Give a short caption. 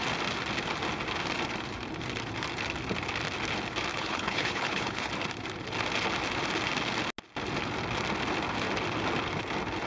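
Heavy hail and rain pelting a car's roof and windscreen, heard from inside the moving car as a dense, loud hiss.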